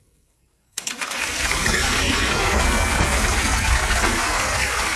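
Studio audience applauding, starting suddenly about a second in after a moment of silence and going on steadily.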